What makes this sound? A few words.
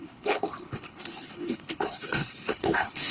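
handling noise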